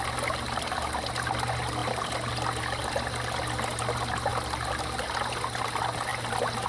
Paper Dome 紙教堂, Nantou County - Water sound
Water sound
Zoom H2n MS+XY
Puli Township, 桃米巷52-12號